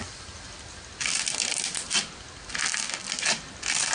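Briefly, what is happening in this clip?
Slime crackling and squelching as a perforated stainless-steel pasta strainer is pressed into it and lifted off, the slime squeezing through the holes.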